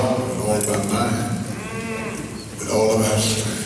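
A preacher's voice through a microphone, drawn out in long, sung-out tones rather than ordinary speech: two long held phrases, the second starting about two and a half seconds in.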